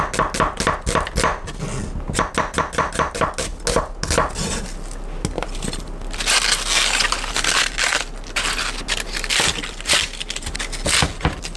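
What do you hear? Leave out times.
Knife chopping food on a cutting board.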